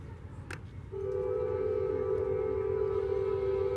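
Approaching Amtrak passenger locomotive's air horn sounding a long blast. It starts about a second in and holds a steady chord of several tones.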